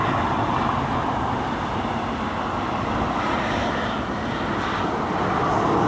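Eurofighter Typhoon's twin EJ200 turbofans at approach power as the jet comes in to land: a steady jet rumble that grows a little louder near the end.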